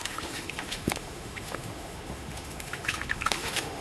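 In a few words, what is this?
water splash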